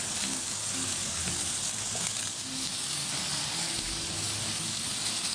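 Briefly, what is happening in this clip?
Steaks and corn sizzling on a grill grate over lump charcoal: a steady, loud hiss with scattered crackling pops from the fire.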